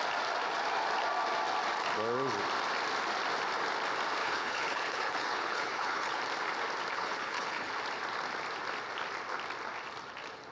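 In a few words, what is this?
applause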